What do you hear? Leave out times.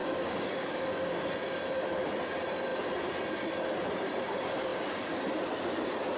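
A long freight train's cars rolling past: a steady rumble and rattle of wheels on rail, with a thin steady squeal from the wheels through it and a few faint clicks.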